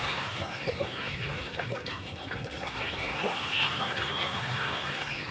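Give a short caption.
Corded electric drill running in several bouts, its motor whine rising and falling in pitch as it speeds up and slows down.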